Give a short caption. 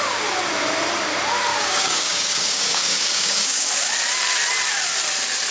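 Bosch Series 2 bagged vacuum cleaner running at maximum power with its turbo-brush nozzle on thick shag carpet.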